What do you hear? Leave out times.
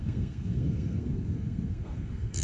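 Low rumble of wind on the microphone, with scattered clicks from handling a spinning rod and reel while reeling in a hooked fish.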